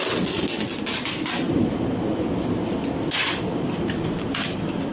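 Packing materials being handled: a few short rustles and light knocks over a low room background.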